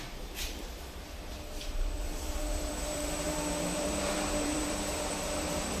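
Glass-walled lift cabin setting off and travelling upward: a steady drive hum with a thin high whine, which sets in about two seconds in.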